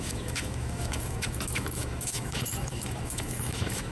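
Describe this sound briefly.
Basketball bouncing on a hard outdoor court: a few separate sharp bounces.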